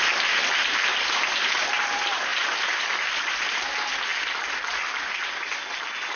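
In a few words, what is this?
applause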